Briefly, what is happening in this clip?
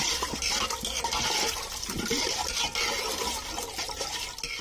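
A long steel ladle stirring fuchka's tamarind water in a large stainless-steel pot.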